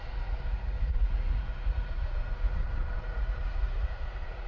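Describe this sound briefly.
Jet airliner's engines running: a steady whine of several held tones over a heavy low rumble that swells and dips unevenly.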